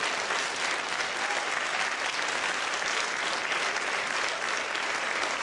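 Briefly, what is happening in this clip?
A crowd applauding: dense, steady clapping from many hands, with a few voices faintly under it.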